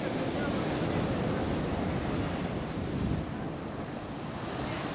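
Heavy storm surf crashing and churning against the shore and sea wall, with wind buffeting the microphone. The loudest wave breaks a little after three seconds in.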